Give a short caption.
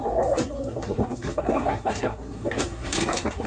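Young chickens clucking on and off, with many short, sharp clicks scattered throughout.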